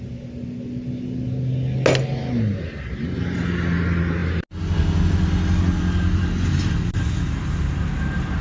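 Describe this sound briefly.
A steady low engine-like hum from a running motor.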